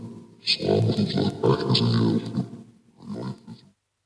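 Hell Box ghost box app on a phone speaker putting out low, garbled, voice-like fragments, grunting and unintelligible: one long stretch and a shorter one near the end.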